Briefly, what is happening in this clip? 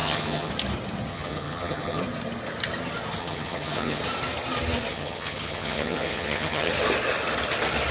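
G scale model trains running on their track.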